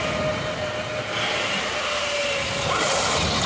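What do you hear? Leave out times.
Electric RC crawler trucks running.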